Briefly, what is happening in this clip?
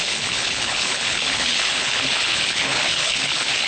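A large wide pan of shengjian buns (chive-and-vermicelli filling) and flat pan-fried meat dumplings sizzling in oil, a steady continuous hiss.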